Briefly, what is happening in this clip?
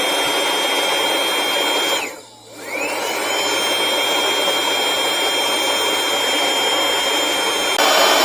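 Cordless electric blower spinning up with a rising whine and running steadily.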